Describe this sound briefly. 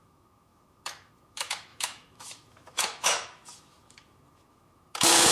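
CO2-powered Thompson M1A1 replica air gun firing on full auto: a few short, separate pops.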